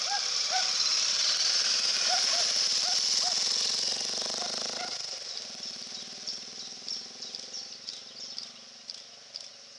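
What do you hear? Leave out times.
Motorcycles riding one after another through a shallow ford, engines running and tyres splashing through the water, over a steady rush of running water.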